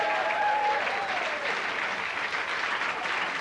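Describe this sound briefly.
Comedy club audience applauding.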